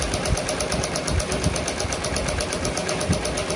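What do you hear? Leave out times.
Usha sewing machine stitching fabric.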